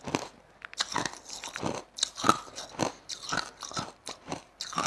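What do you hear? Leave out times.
Crushed ice being chewed close to a clip-on microphone.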